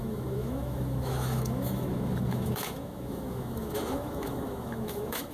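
Plastic water bottle flipped onto a concrete patio: a sharp clack about two and a half seconds in, then another near the end as it lands upright. A low steady hum underlies the first half.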